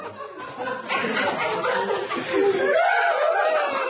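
A group of men laughing hard together, overlapping chuckles and bursts of laughter.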